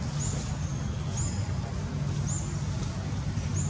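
Outdoor ambience: a steady low rumble with a short, high chirp repeating about once a second.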